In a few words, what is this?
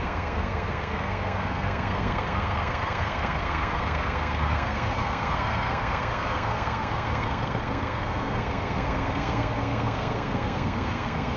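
bus engine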